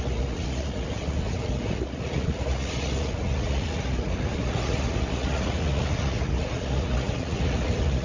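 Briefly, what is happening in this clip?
Steady wind noise buffeting the microphone on the deck of a ro-ro ferry under way, over a low continuous rumble of the ship and the sea, swelling briefly a few times.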